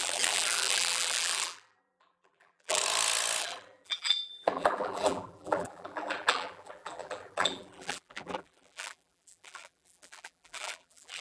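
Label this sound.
cordless drill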